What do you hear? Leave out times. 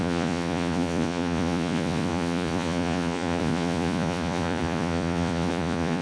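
Freight wagon rolling along the track, heard from on board: a loud, steady rumble and rattle of wheels on rails and the shaking wagon body, with a steady low drone underneath.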